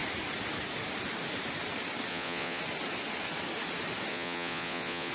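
Waterfall cascading down over rock: a steady, unbroken rush of falling and splashing water.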